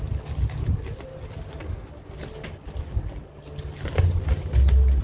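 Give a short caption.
Thin clear plastic protective film being peeled and crinkled off the body of a new air fryer.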